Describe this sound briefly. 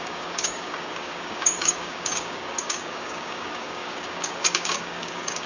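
Small metal fittings and hand tools clicking and clinking in scattered clusters as hands work on the fuel-line connections of a DD15 diesel engine.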